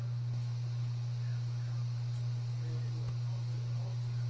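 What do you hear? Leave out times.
A steady low hum.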